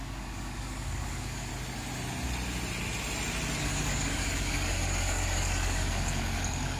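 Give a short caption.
Road traffic passing on a hill road: trucks, a van and motorcycles, with engine and tyre noise swelling as each vehicle nears.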